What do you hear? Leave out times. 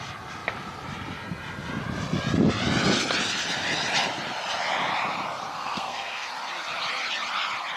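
Wren 54 model jet turbine in a Boomerang Nano RC jet flying past overhead: a steady rushing whine with a sweeping, phasing quality as it passes.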